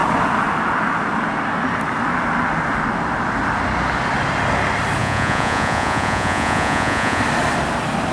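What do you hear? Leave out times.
Scania N113CRB single-decker bus with a Voith automatic gearbox, its rear 11-litre six-cylinder engine running as it drives along the road, a steady mix of engine and road noise. A few faint falling whines come through later on.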